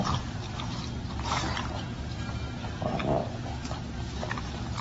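A Boston terrier gnawing and chewing a dried lamb ear with the fur on: faint crunching and scattered small clicks of teeth, with a short louder sound about three seconds in.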